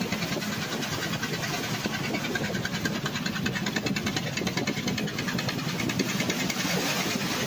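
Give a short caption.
A fishing boat's engine running steadily.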